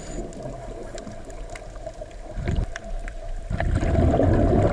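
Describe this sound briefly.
Underwater sound picked up by a camera in its housing.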